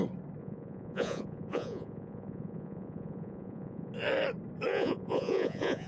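An elderly man's short wordless vocal noises: a few single ones spaced about a second apart near the start, then a longer one and a quick run of short ones about four seconds in, over a steady low hum.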